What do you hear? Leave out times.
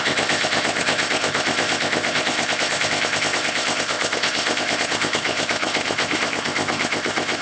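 Chinese flame licker (vacuum) engine running fast, giving a rapid, even stream of pops and clatter.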